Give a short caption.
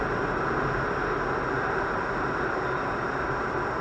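Steady road and engine noise of a car driving at a constant speed, heard from inside the cabin.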